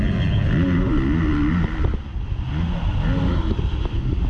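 Motocross bike engine heard close up from the bike itself, revving hard with its pitch rising and falling several times as the rider works the throttle and gears, with a short easing off about two seconds in.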